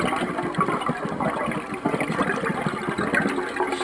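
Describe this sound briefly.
Scuba diver breathing through a regulator underwater.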